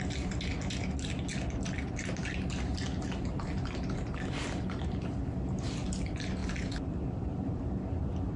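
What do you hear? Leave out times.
A raccoon eating wet avocado chunks: a run of faint, quick wet clicks and smacks of chewing and handling the food.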